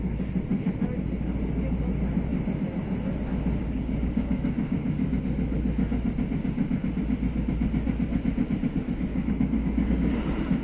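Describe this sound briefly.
TE-90 electric light rail train running along the track: a steady low rumble with fast rhythmic rattling.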